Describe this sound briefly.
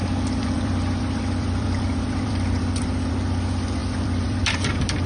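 A boat's engine idling, a steady low hum that holds even throughout.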